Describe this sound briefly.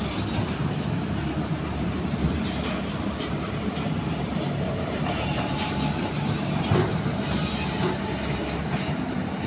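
JCB crawler excavator's diesel engine running steadily, with the clatter of its steel tracks as it moves and turns. A few sharper clanks stand out.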